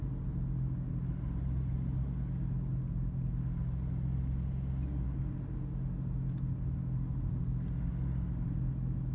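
Car engine and tyre noise heard from inside the cabin while driving: a steady low drone with no change in pace.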